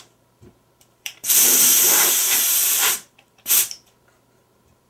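Can of compressed air duster spraying to blow dust off a CRT's glass face. One long hiss of nearly two seconds, then a short puff about half a second later.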